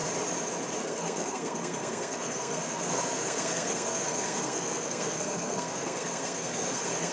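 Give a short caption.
BEF320 three-phase electric scabbler cutting down a very hard concrete slab: its cutter heads hammer the surface in a loud, steady, dense rattle, with a steady high whine running through it.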